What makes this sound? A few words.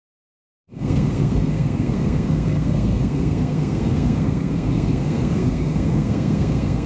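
airliner cabin noise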